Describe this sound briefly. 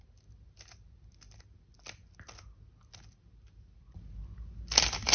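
Plastic layers of a stickerless 3x3 speedcube clicking as they are turned by hand through a PLL algorithm.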